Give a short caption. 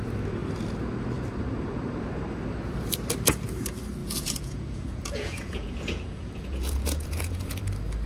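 A few sharp clicks and knocks.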